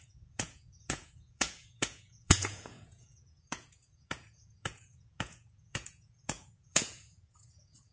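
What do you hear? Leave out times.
Chopping with a blade.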